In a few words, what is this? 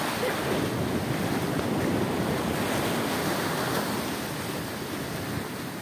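ocean waves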